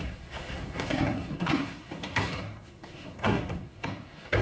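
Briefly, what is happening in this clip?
Someone rummaging in a sliding-door wardrobe: irregular clunks, knocks and rustles as clothes and hangers are pulled from the shelves.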